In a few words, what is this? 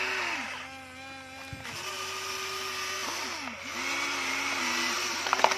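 RC excavator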